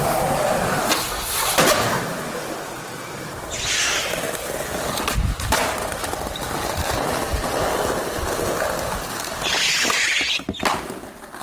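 Skateboard wheels rolling on concrete, broken by sharp cracks of the tail popping and the board slapping down on landings, several times over.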